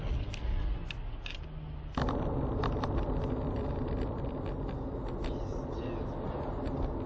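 Dashcam recording of the inside of a moving car: steady tyre and engine rumble with scattered clicks and knocks. It jumps louder about two seconds in and cuts off suddenly near the end.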